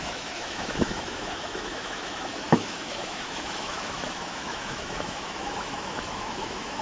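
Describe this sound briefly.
Shallow water running across a paved plaza water feature and spilling over its stone edge: a steady rushing trickle.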